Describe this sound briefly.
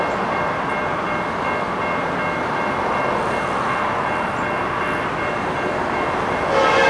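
Norfolk Southern SD70M-2 and SD70M diesel locomotives approaching at the head of an auto-rack freight train, a steady rumble of engines and rolling wheels.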